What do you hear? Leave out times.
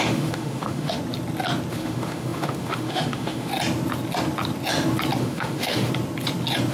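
A dog chewing a rawhide strip.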